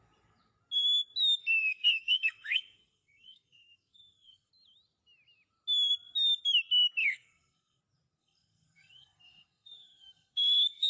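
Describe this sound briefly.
Oriental magpie-robin (kacer) singing.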